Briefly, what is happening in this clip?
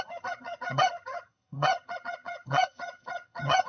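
Goose calling: rapid, repeated high honks and yodels in quick runs.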